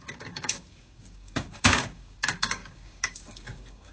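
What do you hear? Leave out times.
Scattered metal clicks and clinks from a brake-line double-flaring tool clamped in a bench vise as it is handled after the flare is made: the ratcheting wrench and pusher come off the flaring bar.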